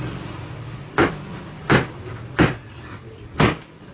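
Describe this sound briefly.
Cleaver chopping papaya on a cutting board.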